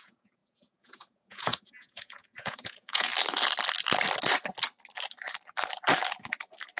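A Topps Chrome trading-card pack's foil wrapper being torn open and crinkled by hand. A few faint ticks come first, then a dense burst of crinkling and tearing from about three seconds in, then a run of short crackles as the wrapper is handled.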